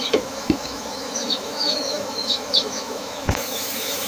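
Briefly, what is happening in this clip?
Honeybees buzzing in a low, steady hum.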